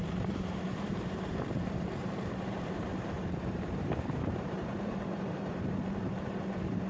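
Car driving along a road, heard from inside: steady engine and road noise with a constant low hum. A gust of wind buffets the microphone right at the start.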